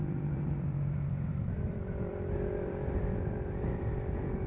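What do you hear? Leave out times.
Yamaha MT-15 motorcycle's single-cylinder engine heard on board while riding, its revs rising and falling with the throttle.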